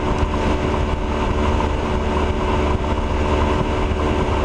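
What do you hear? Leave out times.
Fletcher Arrowflash speedboat's engine running steadily at speed, over the rush of its wake.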